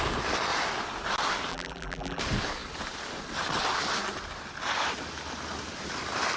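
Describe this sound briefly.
Skis sliding and scraping over chopped-up snow, rising and falling in a series of swells as the skier turns, with wind on the microphone and a few low thumps.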